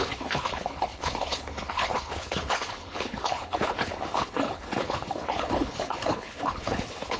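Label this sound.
horse hooves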